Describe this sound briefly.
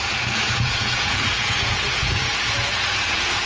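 Stir-fried vegetables (green beans, cauliflower, zucchini and onion) sizzling steadily in a nonstick frying pan as a spatula stirs them, with scattered soft knocks of the spatula against the pan.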